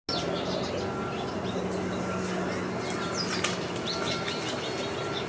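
Small birds chirping intermittently in the background, short high chirps over a faint steady hum.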